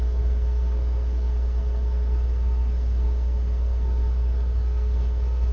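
Steady low electrical hum with a few faint steady tones above it, unchanging throughout; the needlework itself makes no sound that stands out.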